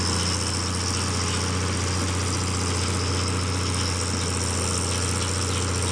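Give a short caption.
International Harvester 956 XL tractor's six-cylinder diesel engine running steadily under load while ploughing.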